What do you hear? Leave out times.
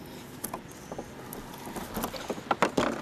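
A canoe being unstrapped from a vehicle and set down: tie-down strap hooks and buckles clinking.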